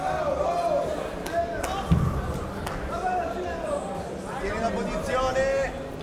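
Voices calling out, echoing in a large hall, while two wrestlers hand-fight on the mat. About one and a half seconds in there is one dull thump, a body, hand or foot striking the wrestling mat.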